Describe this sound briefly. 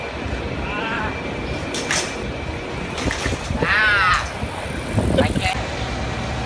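City street traffic: a steady low rumble of passing vehicles.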